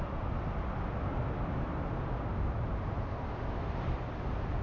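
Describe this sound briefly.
Motorcycle taxi heard from on board while riding in traffic: a steady, loud mix of engine and road noise.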